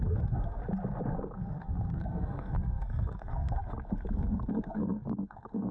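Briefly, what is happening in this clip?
Muffled underwater noise from a camera in a waterproof housing.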